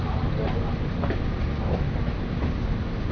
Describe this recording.
At the convenience store entrance, Traffic sound, Late night street, The plane flew through, Binaural recordings, Sony PCM D100+ Soundman OKM II